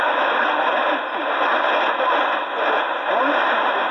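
Roberts R861 portable radio's speaker playing a weak shortwave AM broadcast: steady static hiss with faint speech half-buried in the noise. The sound is narrow and muffled, with nothing above the AM channel's treble limit.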